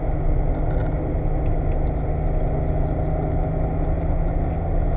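BMW E30's engine pulling hard at a fairly steady pitch, heard from inside the cabin, over a constant low rumble of road and tyre noise.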